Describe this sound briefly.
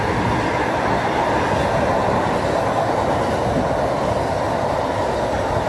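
Long container freight train passing close at speed, its wagons' wheels on the rails making a steady, unbroken rolling noise.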